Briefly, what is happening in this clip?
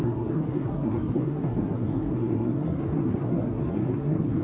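Steady low rush of jet engine and airflow noise inside the cabin of a Boeing 737-8 MAX in flight, from its CFM LEAP-1B turbofans, even and unchanging throughout.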